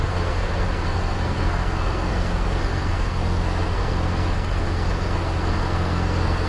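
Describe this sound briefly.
Motor scooter cruising at a steady speed: the small engine running evenly under a constant rush of wind and road noise on the camera's microphone.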